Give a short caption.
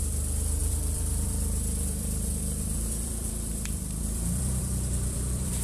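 BMW E30 coupé's 3.5-litre M30B35 straight-six engine being driven hard in a race, its note rising and falling again and again as the driver goes on and off the throttle and through the gears.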